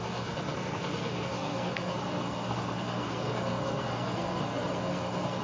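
Steady low mechanical hum over an even hiss, from a reef aquarium's water pumps running, with a faint tick about one and a half seconds in.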